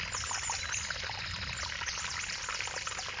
Beselich Niedertiefenbach, Ton - little creek 50m from source
little creek 50m from the source. this creek runs dry in summertime since it depends on the water level of the pond.
Germany, 3 June, ~07:00